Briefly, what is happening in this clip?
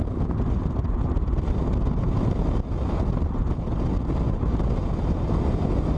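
Ford Mustang SVT Cobra's V8 driving under way with heavy wind and road noise on the outside-mounted microphone, holding a steady cruise.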